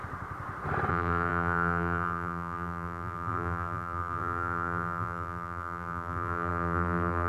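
Z200S motorcycle engine running at low revs through an open dual-outlet Akrapovic muffler and 51 mm elbow with no silencer, as the bike rolls slowly onto gravel. The engine picks up about a second in, then holds steady.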